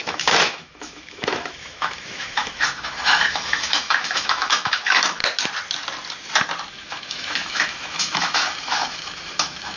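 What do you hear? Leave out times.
Hard plastic pieces of a Nina Ottosson dog treat puzzle clattering and knocking on a hardwood floor as a dog paws and noses at it: loose bone-shaped pegs and the tray rattle in irregular clicks.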